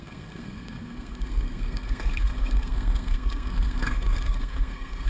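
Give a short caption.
Wind and water noise on an open fishing boat.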